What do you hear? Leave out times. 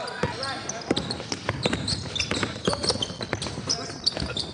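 Basketball game in a gym: the ball bouncing on the hardwood court amid indistinct shouting from players, echoing in the hall, with a few short high squeals.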